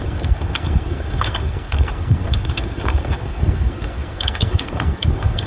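Typing on a computer keyboard: irregular key clicks, coming closer together about four and a half seconds in.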